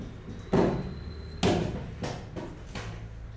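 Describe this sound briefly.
A lump of clay being wedged by hand on a wooden table.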